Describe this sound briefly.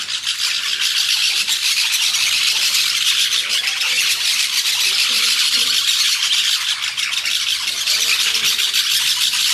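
A flock of parakeets squawking and chattering.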